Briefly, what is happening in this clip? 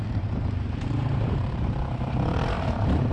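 Yamaha Raptor 700R's single-cylinder engine with an aftermarket Monster exhaust, revving up and falling back again and again as the quad is ridden, with other quads' engines behind it.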